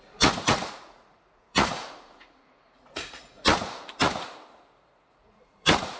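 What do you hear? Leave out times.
Ferfrans 9mm pistol-caliber carbine firing about eight shots in an uneven rhythm, some in quick pairs, each with a short echo.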